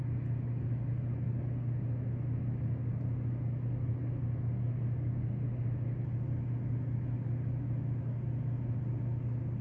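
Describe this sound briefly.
A steady low hum with an even, unchanging level.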